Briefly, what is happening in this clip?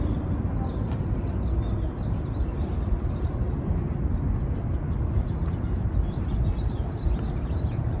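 Outdoor ambience: wind rumbling and buffeting on the phone's microphone, with faint bird chirps.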